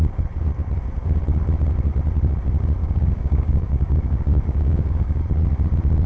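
Cessna 172's engine and propeller running steadily, a loud, deep drone heard inside the cabin.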